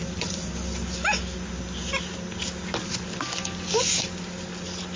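Short, high squeaks that rise in pitch, one about a second in and another near the end, over soft taps and rustling from a photobook's pages and a photocard being handled.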